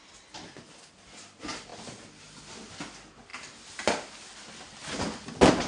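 Cardboard box and plastic wrapping rustling and scraping as a heavy photo printer is worked out of its packaging and lifted out of the box, with scattered knocks and a louder bump near the end.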